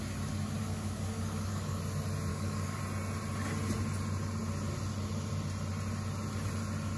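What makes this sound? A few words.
excavator engine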